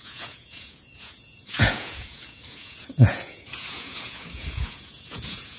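A hand brushing and patting loose sandy soil around a planted seedling, with two soft thumps about two seconds in and again a second and a half later, over a steady chirring of night insects.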